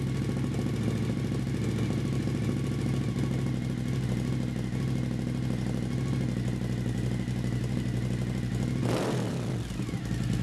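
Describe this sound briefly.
2003 Suzuki SV1000's V-twin engine running through Lextek aftermarket silencers.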